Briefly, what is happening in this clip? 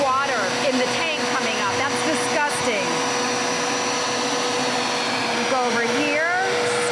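Hoover Power Scrub Elite carpet and floor cleaner running on tile, with a steady motor and suction whine and a constant tone. Its spinning brushes scrub the hard floor with clean water while it vacuums the dirty water back up.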